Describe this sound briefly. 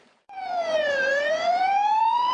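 A fading hiss.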